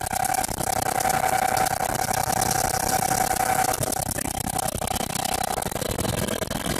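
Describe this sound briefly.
Loud, steady engine and rotor noise of a helicopter in flight, heard inside its cabin.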